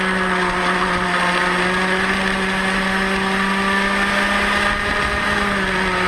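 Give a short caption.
Rotax Mini Max 125cc two-stroke kart engine heard onboard at racing speed, its pitch mostly high and steady.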